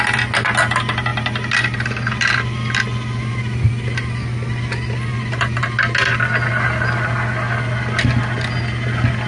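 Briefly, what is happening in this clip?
Glass marbles rolling and clattering through plastic marble-run track and funnels, with irregular sharp clicks as they drop between pieces. A steady low hum runs underneath.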